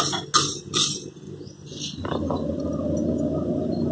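A spatula stirring and scraping dry seeds around a nonstick kadai, with a few short scrapes in the first second. A steady low hum follows for the rest.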